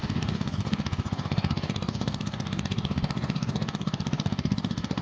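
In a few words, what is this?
quad engine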